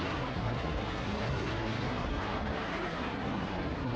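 Wave-pool surf washing up a shallow beach entry, a steady rushing wash of water, with wind buffeting the microphone.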